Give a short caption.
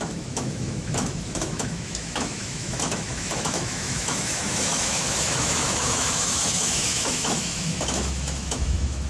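Thunderstorm.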